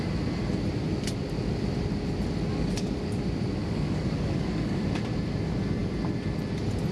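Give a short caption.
Steady cabin noise of an Airbus A320's jet engines and airflow during the landing approach with the flaps extended.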